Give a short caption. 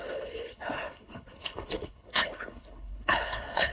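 Close-up eating sounds: noodles and soup being slurped and food chewed.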